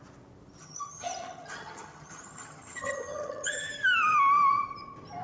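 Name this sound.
dog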